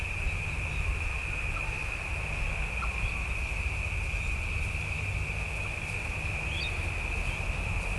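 Steady, unbroken high-pitched chirring of insects, with a low rumble of wind on the microphone underneath.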